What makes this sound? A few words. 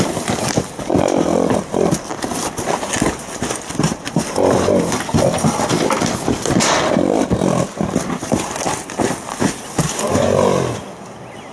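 horse hooves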